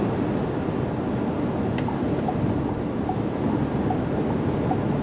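Steady wind and road noise inside the cabin of a SsangYong Torres T7 4WD driving at speed, the wind rushing around the A-pillars and side windows. The reviewer puts this down to the car's tall body and squared-off A-pillars.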